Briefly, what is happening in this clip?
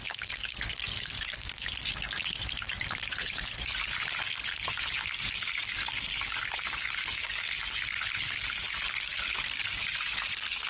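Oil sizzling and crackling steadily around a whole chicken frying in a frying pan.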